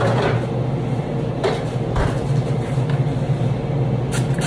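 Refrigerator door handled and swung shut, closing with a solid thud about two seconds in, among lighter knocks of items being taken out. A low steady hum runs underneath.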